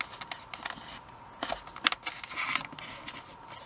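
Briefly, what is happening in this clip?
A sheet of origami paper being folded by hand: irregular rustling and sliding, with crisp scratchy strokes as fingers and nails press the creases.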